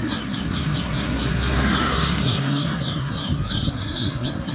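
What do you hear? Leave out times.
Caged domestic canaries singing.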